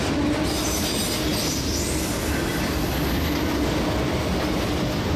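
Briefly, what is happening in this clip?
Freight train of autorack cars rolling past close by: a steady rumble and clatter of steel wheels on the rails.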